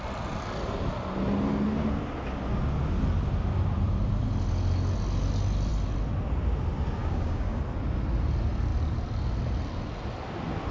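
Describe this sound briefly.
Street traffic: cars running and passing on a wet road, with a heavy, steady low rumble underneath.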